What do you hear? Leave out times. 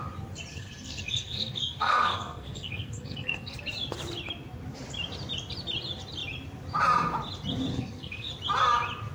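Birds calling.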